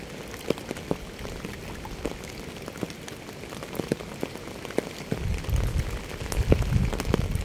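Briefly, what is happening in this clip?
Rain falling steadily, with sharp ticks of single drops landing close by over a continuous patter. A low rumble swells and fades several times.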